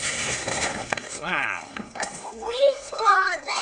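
Cardboard toy box and paper rustling as its flaps are pulled open, then loud, wordless voices exclaiming in rising and falling pitch through the second half.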